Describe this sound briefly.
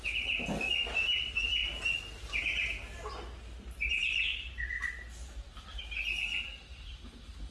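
A flock of ducklings peeping: short, high chirps in quick clusters, several birds calling over one another.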